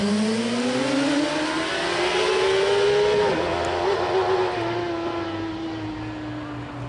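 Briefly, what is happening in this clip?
Sport motorcycle engines revving hard in quick throttle blips and accelerating.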